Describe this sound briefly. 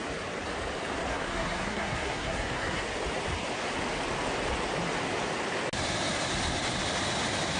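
Steady rush of shallow river water running over rocky rapids.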